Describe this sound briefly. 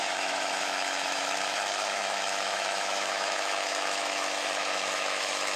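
Antique farm tractor engine running at full throttle under heavy load as it drags a weight-transfer pulling sled, the engine note holding steady with slight drifts in pitch.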